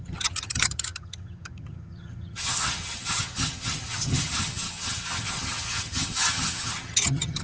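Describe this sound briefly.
Socket ratchet clicking in stretches of rapid strokes as bolts on a Ford Transit's water pump pulley are turned, the pulley held against a wedged screwdriver.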